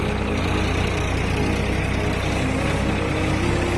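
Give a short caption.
Tractor engine running steadily under load as it drives a rotavator, whose spinning blades churn through the field soil.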